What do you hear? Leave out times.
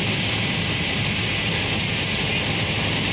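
Helicopter noise in three shots. First a loud, steady turbine-and-rotor drone heard inside the cabin in flight.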